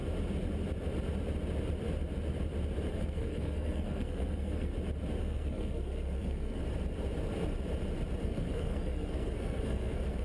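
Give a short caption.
Robin HR200 light aircraft's piston engine and propeller droning steadily, heard inside the cockpit during a landing on a grass strip.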